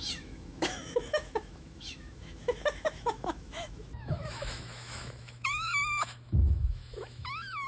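A cat meowing: two wavering calls near the end. Earlier comes a run of quick sharp clicks, and a loud low thump falls just after the first meow.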